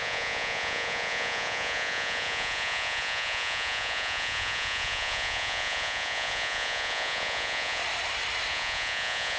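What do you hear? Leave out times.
Electric die grinder with a 3/4-inch coarse Saburrtooth flame burr running steadily and grinding wood around a carved owl's eyes: a constant high whine over a rough grinding hiss.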